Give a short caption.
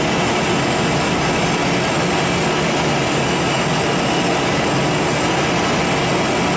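Giddings & Lewis 84 CNC vertical turning lathe running with an empty table: a steady mechanical hum and hiss with faint whining tones as the toolhead ram traverses. No cutting is heard.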